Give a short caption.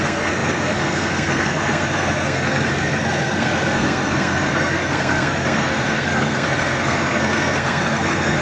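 Farm tractor's diesel engine running steadily as the tractor drives along, heard close up from the driver's seat.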